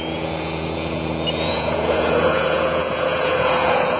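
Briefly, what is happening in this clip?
Radio-controlled model jet's engine spooling up for the takeoff roll.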